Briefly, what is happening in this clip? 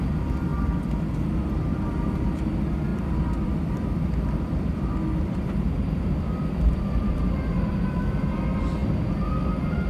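Airliner cabin noise while taxiing: the steady low rumble of the jet engines at idle and the wheels rolling on the taxiway.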